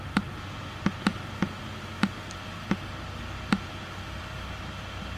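Computer mouse clicks, about eight short sharp clicks at irregular intervals, over a steady faint background hum.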